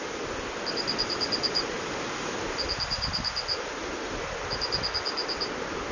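Steady outdoor wind noise in a strong wind. Over it runs a high, rapid chirping of about eight quick pulses, repeating roughly every two seconds.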